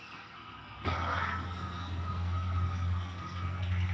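A motor vehicle's engine running with a steady low hum that starts abruptly about a second in.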